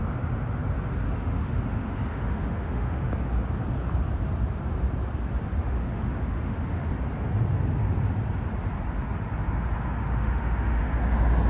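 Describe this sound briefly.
Road traffic.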